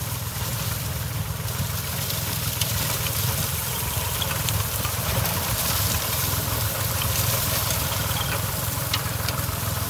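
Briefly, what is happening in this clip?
Massey Ferguson tractor's diesel engine running steadily under load, driving an inter-row rotovator that churns the soil. A few sharp ticks stand out above the steady hum.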